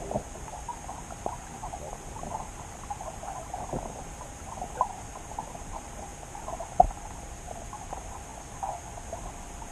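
Muffled underwater ambience picked up by a submerged camera: a faint steady hum with scattered soft clicks and ticks, and one sharper click about six and a half seconds in.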